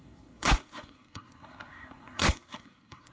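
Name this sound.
pistol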